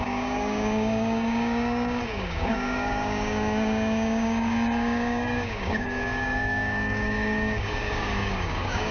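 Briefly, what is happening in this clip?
Nissan Sentra race car's engine heard from inside the cabin under hard acceleration. Its pitch climbs and drops sharply at each upshift.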